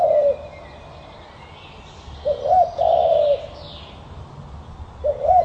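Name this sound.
dove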